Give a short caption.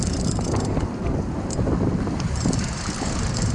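Wind buffeting the microphone on a boat at sea: a steady, uneven low rumble.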